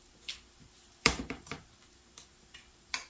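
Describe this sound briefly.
Silicone spatula and metal spoon scraping and knocking against the sides of a plastic container of thick hot process soap: a scatter of light taps and clicks.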